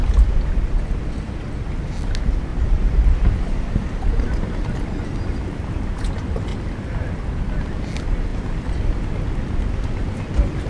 Marina Porto - Tricase (Lecce) - Italia - Banchina Porto di Sera
After the dusk...wind, the reverberating sound of the sea, and a fisherman come back...
Marina Porto LE, Italy